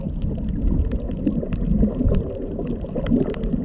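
Muffled underwater sound heard through a submerged GoPro Hero6: a steady low rumble of water movement with faint scattered clicks and crackles.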